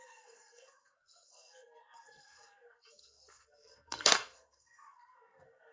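Roosters crowing, several drawn-out crows one after another with short gaps. About four seconds in, one sharp knock, the loudest sound.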